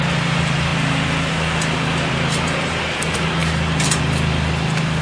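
Steady electric machine hum over a constant rush of air, with a few faint clicks near the middle.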